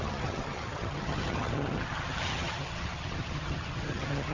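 Wind buffeting the microphone over surf washing around rocks, a steady, loud rushing noise.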